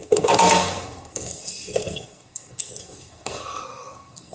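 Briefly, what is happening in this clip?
Hands handling the metal down rod and collar of a ceiling fan during assembly: clicks, scrapes and rattles.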